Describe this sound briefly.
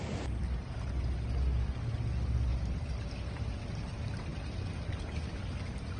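Ocean waves breaking and washing over shoreline rocks, a steady rush of surf, with wind rumbling on the microphone.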